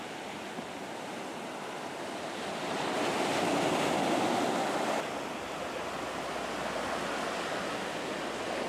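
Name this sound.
ocean waves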